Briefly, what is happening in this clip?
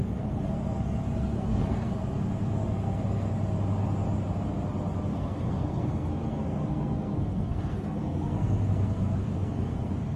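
Mercedes-Benz O530G Citaro articulated bus heard from inside the cabin, its diesel engine droning steadily under way with a blown exhaust.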